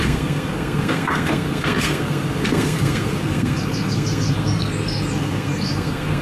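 A few light knocks and clicks from hands handling a PC case, the sharpest about half a second in, over a steady low room hum. A brief faint high chirping follows about four and a half seconds in.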